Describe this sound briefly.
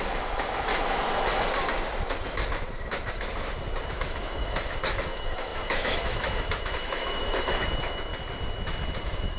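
R32 subway car running along elevated track, heard from inside the front car: a steady rumble of wheels on rail with repeated clicks over rail joints and a thin high-pitched wheel squeal.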